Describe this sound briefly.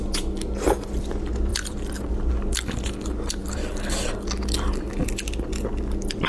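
Crawfish peeled by hand and eaten: irregular sharp cracks and crunches of shell, with chewing.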